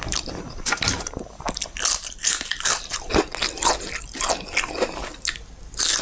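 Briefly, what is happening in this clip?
Close-miked chewing and crunching of a mouthful of food.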